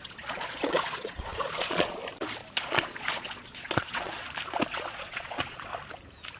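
Bare feet wading through shallow, weedy floodwater: a run of irregular splashing steps.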